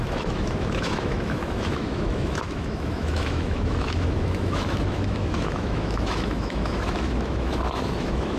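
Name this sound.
footsteps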